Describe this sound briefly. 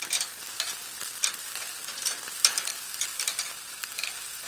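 Marinated chicken drumsticks sizzling over a charcoal grill.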